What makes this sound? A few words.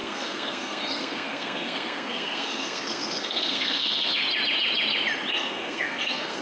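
bird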